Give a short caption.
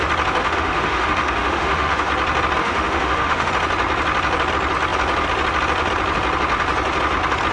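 Steady, unbroken engine-like running of a miniature DIY toy tractor pulling a small trailer.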